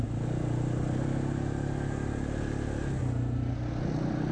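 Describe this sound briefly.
Off-road vehicle engine running under way on a dirt trail.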